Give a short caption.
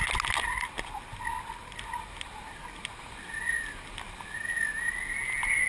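Wind on a GoPro camera flown on a kite: a faint wavering whistling tone, broken by three long bursts of fast fluttering rattle as the rig shakes in gusts.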